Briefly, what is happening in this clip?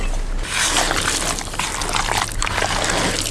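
Hands mixing and squishing seasoned chunks of raw meat in a plastic bowl, in two spells of wet squelching.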